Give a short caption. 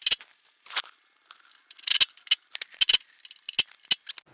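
Metal hand-tool and fastener noises while a motorcycle final drive housing is bolted onto its studs.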